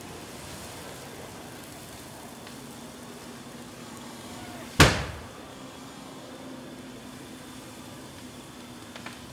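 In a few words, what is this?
vehicle fire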